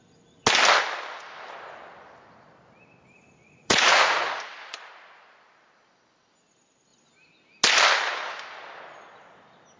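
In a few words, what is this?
rifle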